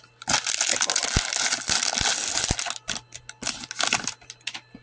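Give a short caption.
A few light clicks and taps of trading cards being handled.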